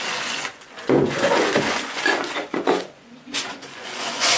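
Plastic packaging bag crinkling and rustling as a plastic valve is handled and set into a polystyrene foam packing insert, with a sudden knock about a second in. Near the end, hands rub and scrape against the styrofoam.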